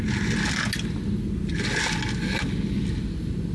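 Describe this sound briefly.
A plastic cup of iced latte with ice being handled and sipped, with a couple of light clicks.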